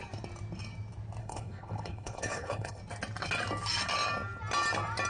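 A puppy eating from a stainless steel bowl: the metal bowl clinks and rattles against the concrete floor in quick irregular ticks, turning into louder, ringing clanks and scrapes from about three and a half seconds in.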